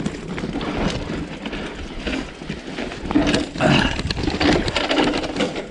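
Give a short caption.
Mountain bike clattering and rattling over a rough dirt singletrack, tyres crunching on dirt and stones, with irregular knocks from the bumps.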